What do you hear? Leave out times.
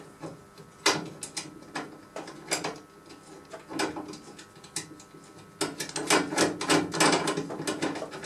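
Small metal and plastic parts being handled and fitted by hand: irregular clicks and short scrapes as a bolt and a caprolactam (cast nylon) roller are worked onto a steel mounting plate.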